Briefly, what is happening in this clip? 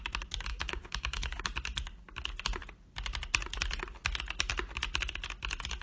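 Typing on a mechanical keyboard: a Drop Tokyo60 with lubed Novelkeys Cream linear switches and ABS keycaps.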